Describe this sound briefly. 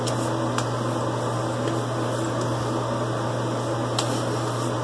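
A steady low hum with a faint hiss runs throughout. A few faint soft clicks and pats come from hands rubbing and patting aftershave into the face and neck.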